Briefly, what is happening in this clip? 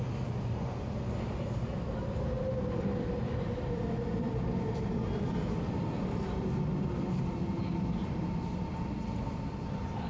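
SMRT Kawasaki Heavy Industries C151 metro train pulling into an underground platform behind screen doors. It rumbles heavily while a whine falls steadily in pitch as it brakes.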